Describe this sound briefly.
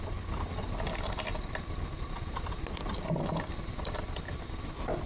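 Black & Decker drip coffee maker heating its water before the brew reaches the carafe.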